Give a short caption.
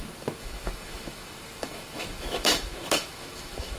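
A cardboard toy box being opened with scissors: scattered small clicks and scrapes with a few sharp snaps as the seal is cut and the flap pulled open.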